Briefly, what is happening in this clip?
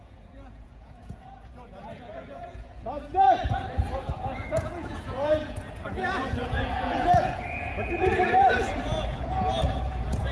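Five-a-side football on an artificial pitch: players' indistinct shouts to one another, with the thuds of the ball being kicked.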